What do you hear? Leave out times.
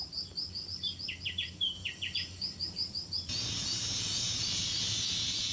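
Forest insects droning steadily at a high pitch, with a fast, repeated chirping running beneath the drone.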